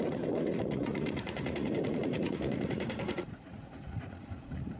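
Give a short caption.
Single-cylinder diesel engine of a Kubota two-wheel walk-behind tractor running under load as it pulls a riding trailer across a harvested rice field.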